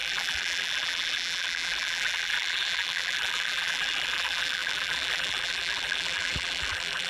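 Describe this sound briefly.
Snowmaking guns spraying.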